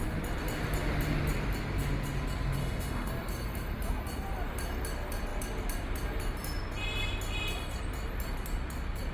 Trumpet, Riding a bicycle bells do recycle, The crowd, Bicycle brake sound, Traffic Sound, Binaural recording, Zoom H6+ Soundman OKM II